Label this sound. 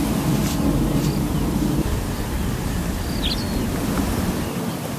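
bird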